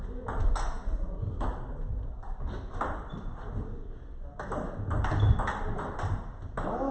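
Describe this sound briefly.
Table tennis rally.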